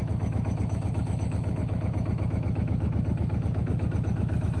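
An engine running steadily at a low, even throb with no change in speed.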